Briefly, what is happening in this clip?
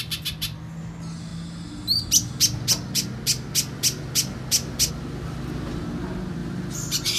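Little spiderhunter (pijantung pisang) calling in four bursts of rapid, sharp, high repeated notes, with short pauses between them, over a steady low hum.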